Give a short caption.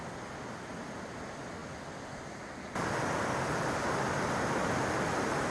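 Steady rushing of a waterfall pouring over rock ledges into a pool.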